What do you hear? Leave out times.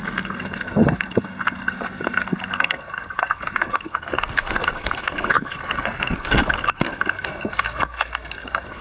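Underwater sound picked up by a GoPro lowered into the water.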